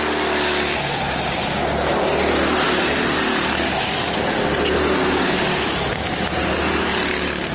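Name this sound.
go-kart engine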